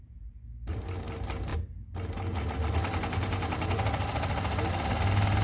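Consew 228R-11-1 post-bed single-needle lockstitch industrial sewing machine stitching denim. A short burst of stitching starts about half a second in and stops briefly. A longer run follows whose even needle strokes get faster and louder toward the end, over a steady motor hum.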